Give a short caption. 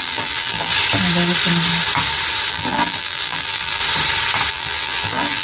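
Chopped onions, green chillies and curry leaves sizzling steadily in hot oil in a frying pan.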